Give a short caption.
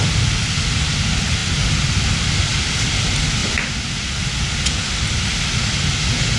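Steady background hiss of outdoor noise.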